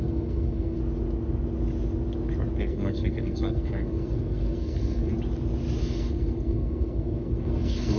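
Passenger train running, heard from inside the carriage: a steady rumble with a low, even two-note hum under it.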